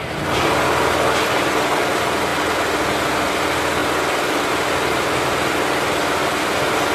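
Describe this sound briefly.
Multi-head flat embroidery machine: a few separate clunks.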